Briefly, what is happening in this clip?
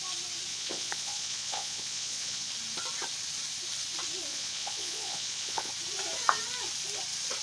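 Sliced pointed gourd (potol) frying in oil in a steel wok, a steady sizzling hiss. A few light clicks come on top.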